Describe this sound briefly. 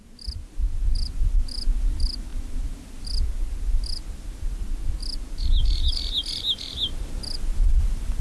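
Outdoor wildlife ambience fading in.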